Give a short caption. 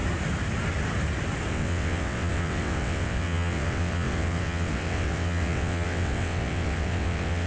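Bridal Veil Falls at Niagara: a large volume of water plunging over the crest, with the river rushing through rapids at the brink. It makes a loud, steady, unbroken rushing noise, heaviest and deepest in the low end.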